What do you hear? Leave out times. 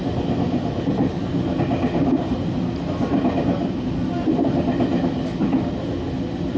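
Train running along the track, heard from inside the carriage: a steady rumble with irregular clicks and knocks as the wheels pass over rail joints and points.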